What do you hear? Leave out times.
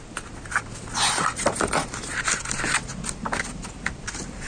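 A paper CD booklet page being turned by hand.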